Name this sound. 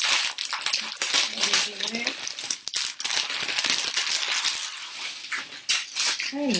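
plastic packaging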